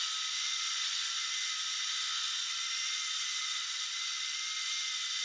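Bandsaw running and cutting a laminate flooring board, trimming the tongue strip off its edge: a steady, high-pitched noise.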